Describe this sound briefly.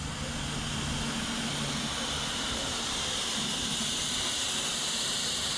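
LMS Black 5 steam locomotive 44871 letting off steam.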